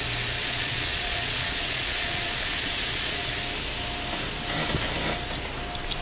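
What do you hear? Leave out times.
Several N-scale model steam locomotives running on track at once, their recordings overlaid: a steady hiss with a low hum and a faint, broken whine.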